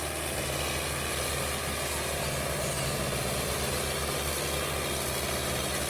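Belarus tractor's diesel engine running hard under load as it pulls a heavy sugarcane trolley, a steady low throb that gets a little louder about one and a half seconds in, with black smoke puffing from the exhaust stack.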